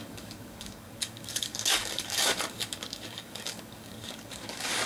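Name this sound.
foil wrapper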